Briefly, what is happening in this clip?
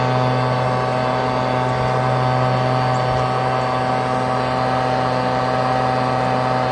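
Gas-powered leaf blower engine running steadily, heard from roughly 150 feet away: an even drone with a steady higher whine above it.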